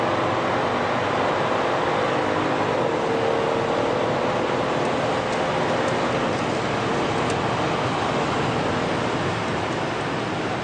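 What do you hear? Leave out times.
Mercedes ML63 AMG's V8 engine pulling hard, heard from inside the cabin, its pitch climbing steadily over tyre and road noise.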